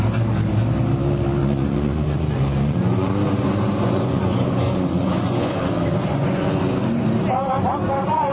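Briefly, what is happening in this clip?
Several banger racing cars' engines running hard together around the track, a loud continuous mix of engines whose pitches keep rising and falling as the drivers rev and lift.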